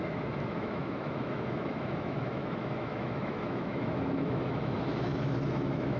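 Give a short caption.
Steady road noise inside a moving car on a highway: the continuous rush of tyres and engine heard from the cabin.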